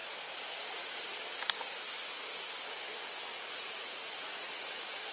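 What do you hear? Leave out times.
Steady outdoor background hiss.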